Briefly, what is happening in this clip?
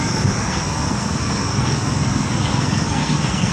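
Outdoor ambience: a steady high-pitched insect drone over a low rumble, with scattered faint bird chirps.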